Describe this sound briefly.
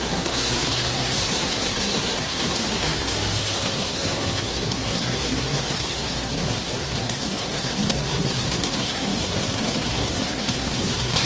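Heavy rain drumming steadily on a car's roof and windscreen, heard from inside the cabin, over a low, steady hum of the moving car.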